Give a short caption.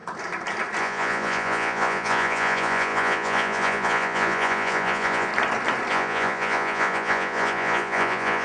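Audience applauding: a few scattered claps.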